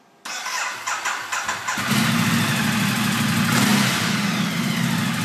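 Ducati Multistrada 1200's L-twin engine being started with the electric starter: the starter cranks for about a second and a half, then the engine catches about one and a half seconds in and settles into a steady idle.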